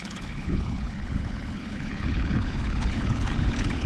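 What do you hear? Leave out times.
An engine running steadily, growing gradually louder.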